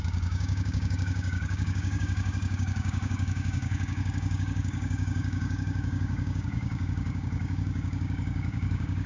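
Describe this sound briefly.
Honda CX500 cafe racer's liquid-cooled V-twin idling steadily through short aftermarket exhaust pipes.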